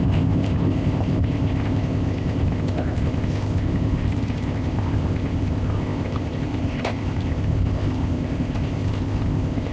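Steady low rumble of wind on the microphone and water rushing past a moving boat, with a faint steady engine hum underneath. A single light click sounds about six and a half seconds in.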